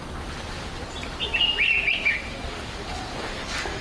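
A bird chirping: a quick run of high chirps lasting about a second, starting about one and a half seconds in.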